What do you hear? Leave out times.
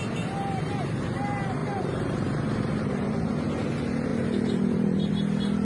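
Road traffic from a moving vehicle: car and motorcycle engines running steadily, with voices mixed in.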